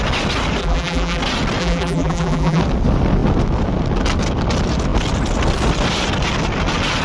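Wind rushing over the microphone together with the steady running rumble of a moving passenger train, heard from an open coach door at speed.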